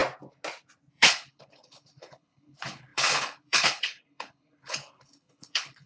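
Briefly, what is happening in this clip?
Box cutter slicing and tearing open a sealed cardboard box of hockey cards and its wrapping: a long string of irregular sharp cracks, snaps and rips.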